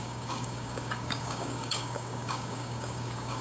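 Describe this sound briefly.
Snow crab legs and a fork being handled: a few scattered sharp clicks and cracks of shell and metal.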